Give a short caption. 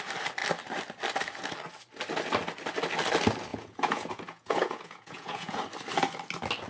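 Cardboard toy packaging and tissue paper rustling and crinkling as a blind-box package is opened and unwrapped by hand, with no let-up.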